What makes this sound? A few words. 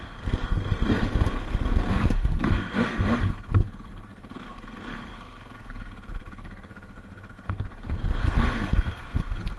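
dirt bike engine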